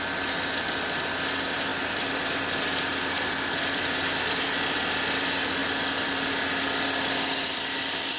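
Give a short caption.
Wood lathe running with a steady hum while a gouge cuts the spinning wooden bowl base, making a continuous shearing hiss as shavings peel off.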